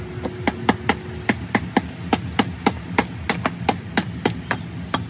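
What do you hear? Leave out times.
Prandi hatchet chopping a wooden board laid on a log stump.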